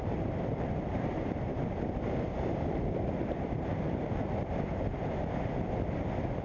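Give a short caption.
Steady wind rush over the microphone of a BMW F800GS motorcycle riding along at speed, with the bike's engine running beneath it.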